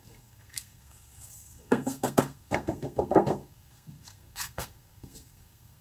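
A stamped paper card is tapped and shaken to knock loose embossing powder off onto a plastic sheet. A quick run of light knocks and rattles comes about one and a half seconds in, followed by a few faint clicks.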